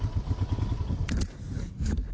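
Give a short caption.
Motorcycle engine running at low speed as the bike rolls slowly over gravel.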